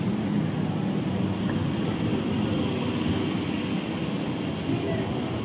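Electric multiple-unit local train rolling in alongside the platform: a steady rumble of wheels and running gear, with faint high squeals near the end.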